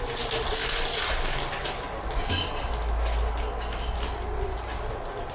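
Plastic-wrapped trading card packs crinkling and rustling as they are handled and sorted, with the loudest crackles about half a second in.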